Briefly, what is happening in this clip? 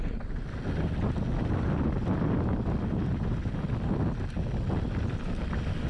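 Wind buffeting the camera microphone, mixed with mountain bike tyres rolling over dirt and pavement at speed downhill.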